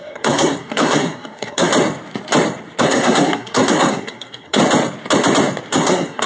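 Heavy gunfire: a steady run of single loud shots, about two a second, each a sharp report followed by a short echo.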